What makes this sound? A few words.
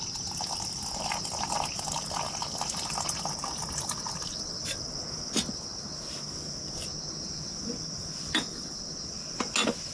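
pouring water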